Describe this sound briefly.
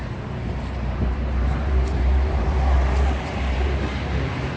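Road traffic passing close by on a city street.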